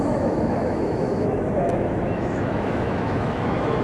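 Busy railway station platform ambience: a steady din of voices and machinery. A high steady whine cuts off about one and a half seconds in.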